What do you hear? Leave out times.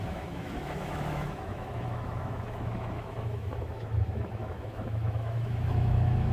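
Polaris Ranger XP 1000 UTV's twin-cylinder engine and belt drive running at full throttle in performance mode, heard from the cab.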